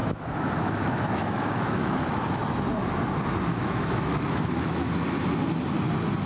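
Loud, steady road traffic noise, with a brief dip about half a second in.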